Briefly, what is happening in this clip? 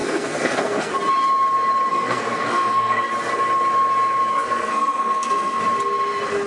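Open crossbench electric tramcar of the Manx Electric Railway running on its rails.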